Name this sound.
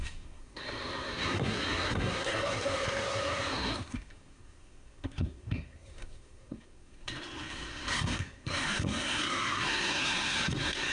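cordless drill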